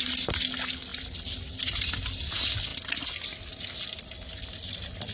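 Wet sloshing and squelching from a heap of freshly netted fish, crayfish and frogs shifting in a container, with many small irregular clicks and taps.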